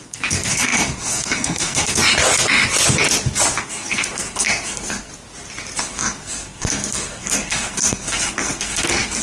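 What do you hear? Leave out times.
Two-month-old pug puppy playing against a mirror: claws clicking and scrabbling on a hard floor, with small puppy vocal sounds now and then.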